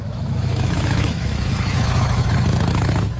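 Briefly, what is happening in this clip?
1947 Indian Chief bobber's flathead V-twin engine riding past.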